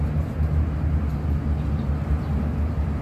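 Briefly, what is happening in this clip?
Steady low outdoor rumble with a faint hum.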